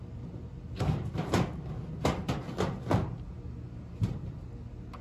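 A series of sharp plastic-and-metal knocks and clicks from the air-conditioner's outdoor electrical disconnect being handled, as its pull-out plug is pushed back in to re-power the condensing unit, over a steady low hum.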